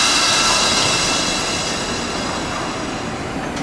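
Sudden hiss of compressed air let out of an air brake, loudest at the start and fading away over about two seconds.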